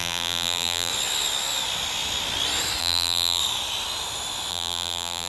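Syma X5UC quadcopter's four motors and propellers whining as the drone spins up and lifts off on auto takeoff. The pitch climbs sharply at the start, then holds high and steady with a brief rise about two and a half seconds in.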